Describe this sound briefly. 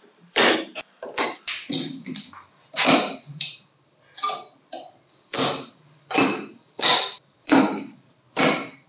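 Irregular sharp clicks and taps of hand tools and small hard parts of a battery pack being handled on a workbench.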